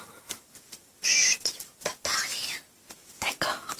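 Soft whispering in short, hushed breaths, with a few faint clicks between them.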